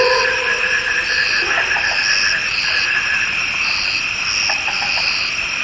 三角崙, Yuchi Township, Nantou County - Night in the woods
Frogs chirping, Sound of insects, Dogs barking
Zoom H2n MS+XY
19 April 2016, ~19:00